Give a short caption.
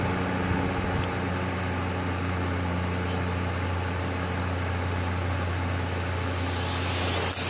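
Heliquad 2.4 Bladerunner micro quadcopter taking off close by.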